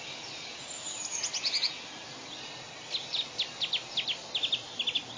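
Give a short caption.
Several birds calling: scattered runs of quick repeated chirps and a few short falling whistled notes, over a steady background hiss.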